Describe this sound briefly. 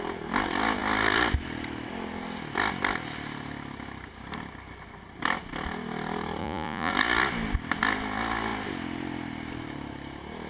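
ATV engine revving up and easing off again and again as it rides a rough dirt trail, with repeated bursts of clatter and scraping noise over the top.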